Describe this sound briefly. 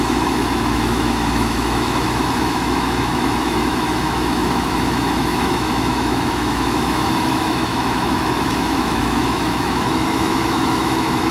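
JCB backhoe loader's diesel engine running at steady working revs while the backhoe arm digs soil and swings it into a dump truck.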